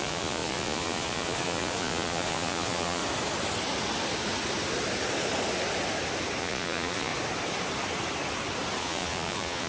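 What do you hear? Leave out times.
Waterfall rushing: a loud, steady roar of falling water with no distinct pitch.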